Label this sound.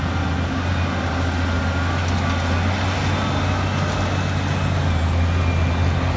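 excavator engine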